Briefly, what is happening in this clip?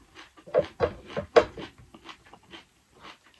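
Chewing and crunching of a mouthful of rice and curry eaten by hand, with crisp bites into raw onion.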